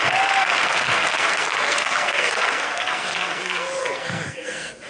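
Congregation applauding, the clapping dying away over the last two seconds.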